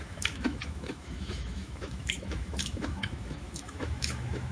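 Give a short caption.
Close-miked chewing and biting of Doritos nachos, with crunching tortilla chips making many short, irregular crackles.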